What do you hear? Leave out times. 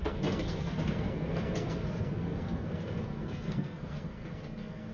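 Tram running along its track with a steady low rumble.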